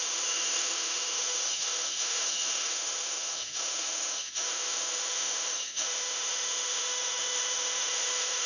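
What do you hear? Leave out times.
Milwaukee corded rotary hammer in hammer-and-drill mode, boring a 1-inch masonry bit through a concrete foundation wall: a steady, loud motor whine with hammering.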